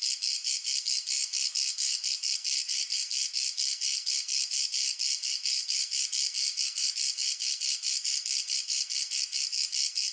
Soundscapes > Nature
Crickets singing in Venice Lido
Crickets singing recorded at Venice lido in the late summer afternoon Recorded with Tascam Portacapture X6
insects, crickets, evening, summer, field-recording, Cricket, nature